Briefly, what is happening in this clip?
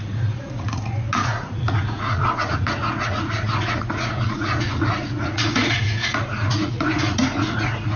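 A spatula scraping and tapping against a saucepan as thick mango pulp in sugar syrup is stirred, in irregular scrapes and clicks over a steady low hum.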